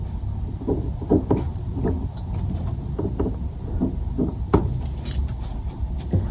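Ballpoint pen writing on a sheet of paper on a table: a run of short, irregular strokes, with a sharper tick about four and a half seconds in.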